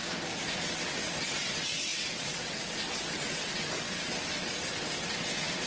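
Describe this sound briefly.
Automatic continuous-motion cartoning machine with a bottle turntable running steadily: a dense, even mechanical clatter of many fine ticks over a steady hum.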